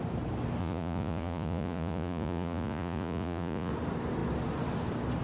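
Steady loud rushing noise with a constant low hum, from workshop machinery or ventilation running, with a couple of faint metallic clicks about four and five seconds in.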